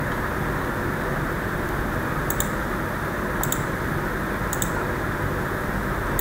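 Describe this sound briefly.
Computer mouse clicks, about ten separate sharp clicks at irregular intervals, over a steady low hiss of room and microphone noise.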